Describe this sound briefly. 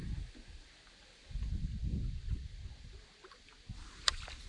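Kayak being paddled and its gear handled: irregular knocks and bumps with low rumbling, and a few sharp clicks.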